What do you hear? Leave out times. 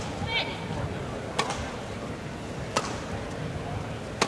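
Badminton rackets striking the shuttlecock in a long doubles rally.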